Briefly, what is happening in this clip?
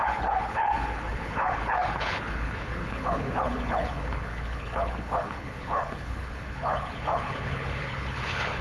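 Tennis being played on a clay court: a scattered run of short scuffs, thuds and ball bounces, with a few sharp racket-on-ball strikes.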